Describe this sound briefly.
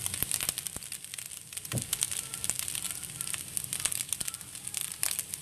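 Egg fried rice crackling and popping in a hot wok: a dense, irregular run of small crackles as it fries.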